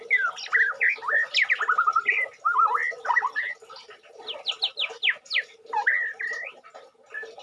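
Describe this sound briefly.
A caged white-rumped shama, in moult, singing busily: a continuous run of short, varied whistled phrases and quick chattering notes.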